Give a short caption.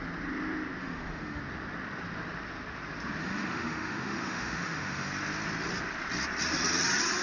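Off-road 4x4's engine revving up and falling back again and again as it churns through deep mud and water, with mud and water splashing around the wheels.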